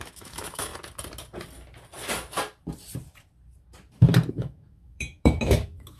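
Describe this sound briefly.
Clips being taken off a freshly sewn paper journal.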